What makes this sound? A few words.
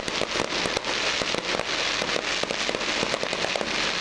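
fireworks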